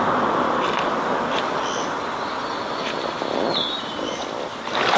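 Short, faint bird chirps over a steady, slowly fading outdoor hiss, with one click about a second in. Just before the end, loud water splashing and rustling close to the microphone.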